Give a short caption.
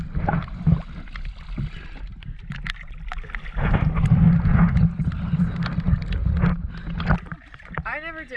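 Seawater sloshing and splashing around a camera held at the surface against a boat hull, in uneven surges.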